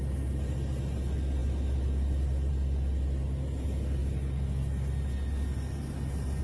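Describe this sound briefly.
Turboprop aircraft's engines and propellers droning steadily, heard inside the cabin, with a deep low hum.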